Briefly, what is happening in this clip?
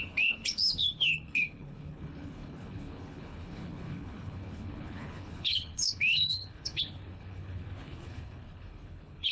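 Orange-headed thrush calling.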